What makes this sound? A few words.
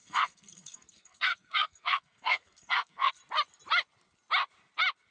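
dog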